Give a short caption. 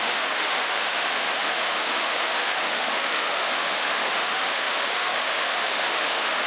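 A thin waterfall falling from a rock ledge and splashing into a shallow plunge pool: a steady, even rushing hiss of falling and splashing water that does not change.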